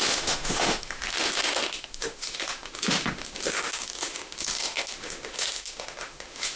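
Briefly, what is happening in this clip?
Paper or plastic packaging being handled, rustling and crinkling in irregular bursts of short crackles that come and go.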